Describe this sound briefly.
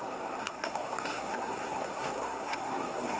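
Scattered computer-keyboard key clicks over a steady hiss.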